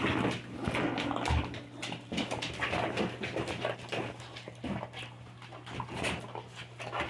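Several dogs crowding and moving about close by, making irregular clicks and rustles, with a short, sharp knock about one and a half seconds in.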